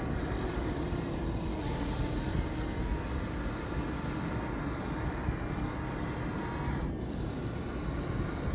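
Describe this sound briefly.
Small electric motors and plastic gears of remote-control toy construction vehicles whining and grinding steadily.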